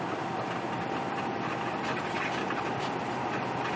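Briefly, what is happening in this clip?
Inside a semi-truck's cab while driving: a steady drone of engine and road noise, with a faint whine that drifts slowly in pitch and scattered light rattles.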